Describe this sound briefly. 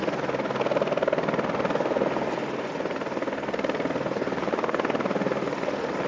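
Airbus Helicopters H125 (AS350B1 Écureuil), powered by a Turbomeca Arriel 1D turboshaft, coming in to land.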